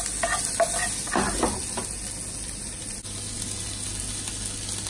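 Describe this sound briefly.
Diced vegetables and rice frying in oil in a frying pan.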